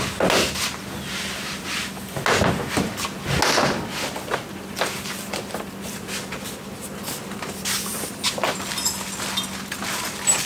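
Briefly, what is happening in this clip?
Irregular thumps, knocks and scrapes of materials being handled and unloaded from a pickup truck bed, among them a large coil of poly pipe being pulled off the tailgate.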